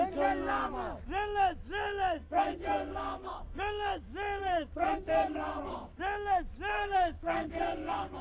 Leh - Ladak - Inde
Dans l'une des rues principales du centre ville, je croise une manifestation revendiquant le Tibet Libre !" (Free Tibet !)
Fostex FR2 + AudioTechnica AT825
Leh District, Ladakh, India, 10 May 2008, ~12:00